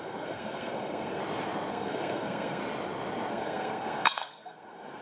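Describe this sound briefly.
A steady soft hiss from a gas burner heating olive oil in a stainless steel skillet, with a few faint clinks.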